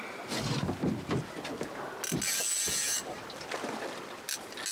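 Shimano Tranx 300 baitcasting reel working in short mechanical bursts as a big chinook salmon is played to the net. There are two loud bursts, one about two seconds in and a shorter one near the end, with quieter knocks before them.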